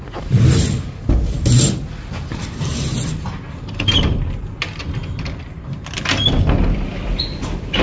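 Rustling and knocks as a curtain is brushed aside and a balcony door is gone through, the loudest about a half and one and a half seconds in, followed by scattered footsteps and handling knocks.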